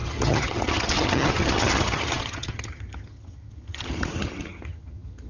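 Plastic-wrapped courier parcel being handled and turned over in the hands, its wrapping crinkling and rustling, with a single thump about one and a half seconds in. The crinkling is busiest in the first two seconds and thins to scattered crackles after that.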